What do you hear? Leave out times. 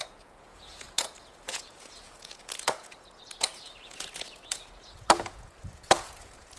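Hatchet chopping a dead branch.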